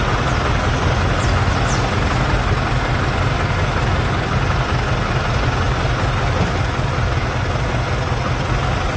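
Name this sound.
rumble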